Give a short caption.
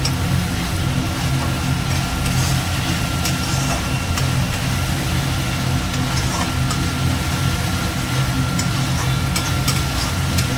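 A steady low mechanical hum with a thin steady whine over the soft sizzle of spice paste frying in oil in a steel kadai. A few clinks and scrapes of a metal spatula against the pan come now and then.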